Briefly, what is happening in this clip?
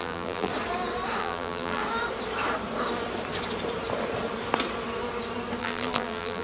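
Honey bees buzzing in a steady drone around an opened hive, with a few sharp clicks.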